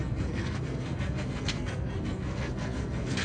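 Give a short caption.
Irregular rubbing and scraping as hands work at the mouth of a pipe stuck over a kitten's head, heard over a steady low hum.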